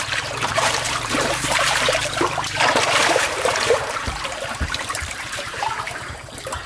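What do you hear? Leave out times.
Shallow water splashing and pouring in repeated surges as a perforated plastic basket scoops catfish from a drained concrete tank and water streams back out through it, with fish thrashing in the shallows.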